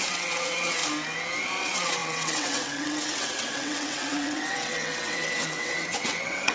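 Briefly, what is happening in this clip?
Electric juicer motor running as bitter melon is pushed into its spinning cutter, its whine dipping and recovering in pitch under the load.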